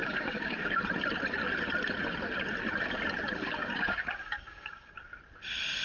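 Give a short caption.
Scuba diver breathing through a regulator underwater, slow and even.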